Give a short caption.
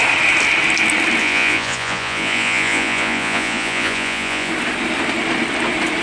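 Breadcrumb-coated bread rolls sizzling steadily in hot oil in a frying pan, with fine crackles throughout.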